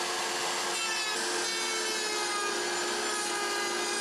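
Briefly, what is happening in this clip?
Router in a router table running a small drawer lock bit, a steady high whine, cutting half-inch drawer sides held upright against the fence. Its pitch sags a few times as a board is pushed through and the cut loads the motor.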